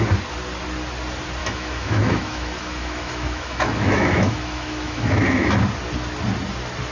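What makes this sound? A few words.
mechanical noise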